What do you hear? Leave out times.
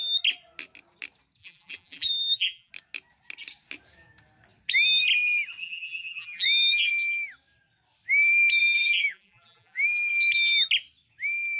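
Prenjak (a prinia) singing.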